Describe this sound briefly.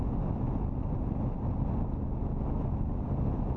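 Cruiser motorcycle riding at a steady cruising speed, the engine's even drone mixed with heavy wind rush on the microphone.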